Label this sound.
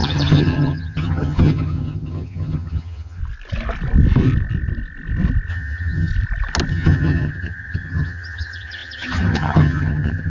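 frog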